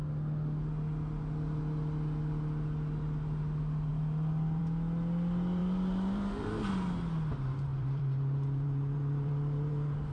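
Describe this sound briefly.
Turbocharged 1.8-litre four-cylinder engine of a Mk2 Golf GTI running through a 76 mm exhaust under way.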